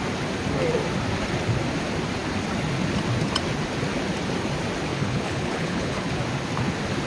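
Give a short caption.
Steady rushing background hiss with a few faint clicks as a grease fitting is threaded back into a mini excavator's track tensioner by hand.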